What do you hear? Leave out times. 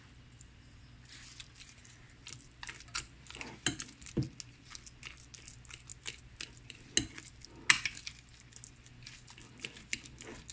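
Kitchen utensils clinking and tapping against bowls and dishes in many scattered light knocks, with two louder clatters late on.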